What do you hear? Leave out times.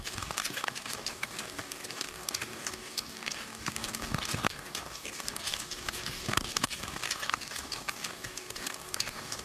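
Several dogs eating grilled fish scraps, chewing and licking: a dense, irregular run of wet smacks and crunches.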